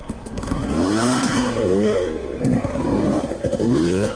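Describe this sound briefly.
Dirt bike engine revving, its pitch rising and falling in several blips.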